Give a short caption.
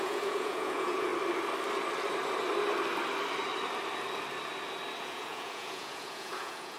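An Alstom Citadis low-floor tram running along street track.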